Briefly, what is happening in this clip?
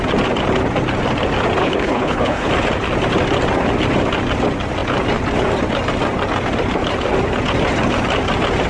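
Kleemann mobile hammer-mill crusher running steadily under load: a constant diesel engine drone with a dense rattle of rocks and soil pouring through the feeder into the crusher.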